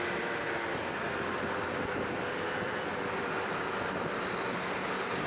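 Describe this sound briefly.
Peugeot Jet C-Tech 50cc scooter engine running under way in traffic, its pitch rising and falling again and again with the throttle, over a steady noisy rush.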